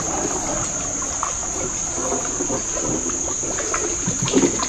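Steady high-pitched insect drone from the surrounding swamp forest, with faint water sounds from a canoe paddle.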